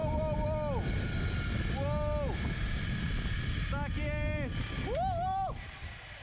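A man yelling in long wordless whoops, about five calls with the first held longest, over heavy wind rushing on the helmet camera's microphone during a fast zip-line descent. The wind noise drops away near the end as the ride slows toward the landing.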